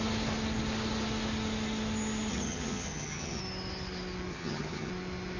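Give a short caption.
Electric pusher motor and propeller of a Bixler II Sport RC glider running under power, heard from the onboard camera as a steady buzzing whine over rushing air.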